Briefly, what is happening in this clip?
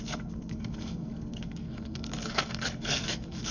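Plastic blister packaging and its cardboard backing being pried and torn open by hand: irregular bursts of crinkling and scraping.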